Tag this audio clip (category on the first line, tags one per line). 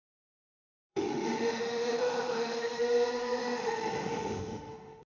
Sound effects > Human sounds and actions
Horror
Monster